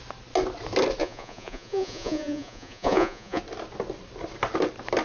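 Handheld camera being handled close to the carpet: scattered taps, clicks and rustles. There is a brief faint murmur about one and a half seconds in.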